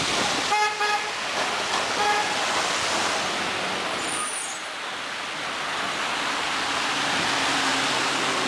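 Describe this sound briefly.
Road traffic on a wet street: rising and falling swells of tyre hiss as vehicles pass.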